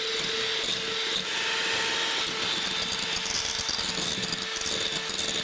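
Electric hand mixer switched on just after the start and then running steadily with a constant motor whine, its beaters whipping egg whites in a plastic bowl toward stiff peaks.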